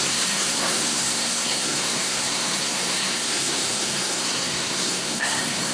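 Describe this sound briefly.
Steady hiss of an EPP foam steam-moulding machine.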